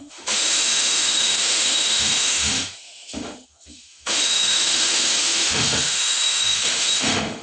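A power drill runs at speed in two bursts of about two to three seconds each, with a short pause between them.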